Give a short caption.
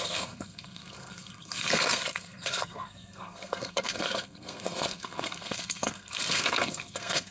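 Steel shovel scraping and digging into loose stone rubble and tipping broken stones into a wheelbarrow.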